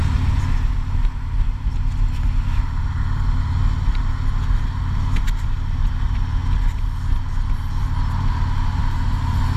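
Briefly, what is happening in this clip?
Harley-Davidson touring motorcycle's V-twin engine running steadily at highway cruising speed, with wind noise from the open-air ride.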